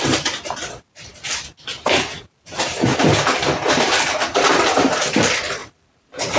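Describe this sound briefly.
Someone rummaging through small engine parts and hardware: irregular rustling and clattering with a few sharp clicks and knocks, broken by short silent gaps.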